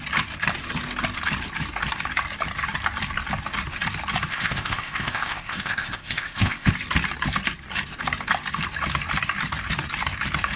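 Wire whisk beating a liquid egg-and-milk mixture in a plastic bowl: a fast, steady run of clicking strokes, broken by two brief pauses a little past halfway.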